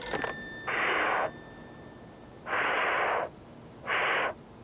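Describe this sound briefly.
Telephone sounds during a call.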